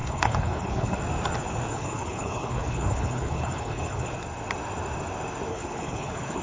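Crickets trilling steadily in a high, pulsing chorus over a low continuous rumble, with a couple of brief sharp clicks.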